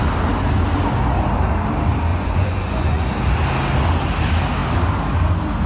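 Steady low engine rumble, unchanging throughout.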